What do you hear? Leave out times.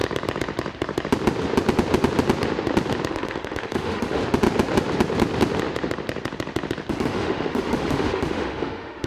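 100-shot 30 mm firework cake firing green glitter bouquet and peony shells in quick succession: a dense, continuous run of launch thumps and bursts, broken by a few brief lulls.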